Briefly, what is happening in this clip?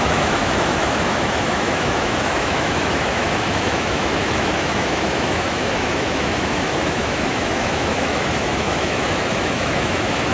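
Mountain creek rapids: fast whitewater pouring over and around rock ledges, a loud, steady rush that never lets up.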